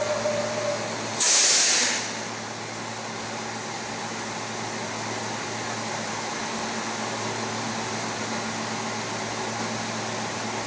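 R160 subway car standing in the station: a short loud hiss of released air about one and a half seconds in, then the steady hum of the idling train's onboard equipment.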